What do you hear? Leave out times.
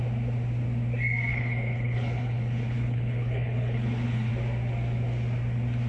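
Ice hockey play in an indoor rink over a loud, steady low machine hum: scattered clacks of sticks, puck and skates on the ice.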